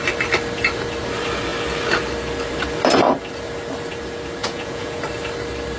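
Small taps and clicks of hand woodworking tools on a wooden plane body, with a louder rapid clatter of knocks about three seconds in.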